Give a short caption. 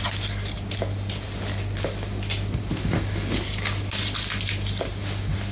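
Small slips of paper being crumpled by hand into balls, giving irregular bursts of crinkling and rustling.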